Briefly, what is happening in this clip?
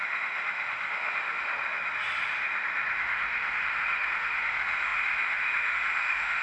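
Model freight train running on layout track, its wheels making an even rolling noise.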